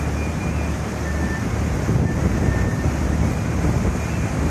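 Wind rumbling on the microphone over the low, steady running of the tour boat's engine.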